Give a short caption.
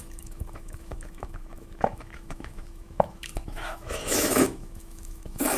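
Eating noodles in soup at close range: chewing and small clicks of chopsticks and spoon against the bowl, with several slurps of noodles.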